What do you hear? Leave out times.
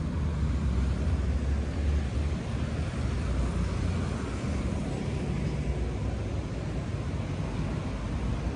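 City street traffic: cars and buses passing on wet asphalt.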